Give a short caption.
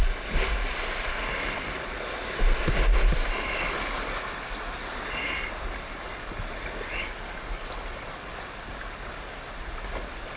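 Kayak running down a shallow riffle: steady rushing creek water with paddle splashes.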